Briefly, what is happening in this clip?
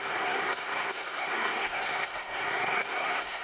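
Automatic band-saw blade sharpening machine running: its grinding wheel grinds the teeth one after another in a regular beat of rasping strokes over a steady motor hum.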